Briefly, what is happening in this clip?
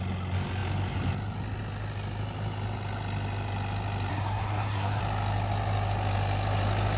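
Mahindra Yuvo 475 DI tractor's diesel engine running steadily under load as it pulls a loaded trolley.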